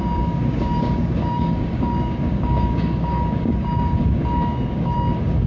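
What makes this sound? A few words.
train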